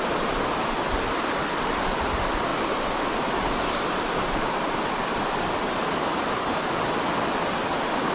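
Steady rushing of a mountain stream pouring over a small cascade and rocky riffles.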